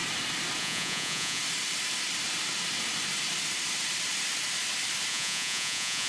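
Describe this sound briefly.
Two steam locomotives, LMS 3F tank 47406 and BR Standard Class 2 78018, working slowly past coupled to a train, with a heavy rumble.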